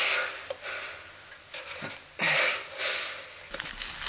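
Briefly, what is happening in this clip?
A person's ragged, uneven breathing: about a dozen short gasps and sniffs at irregular intervals, a few with a brief catch in the voice.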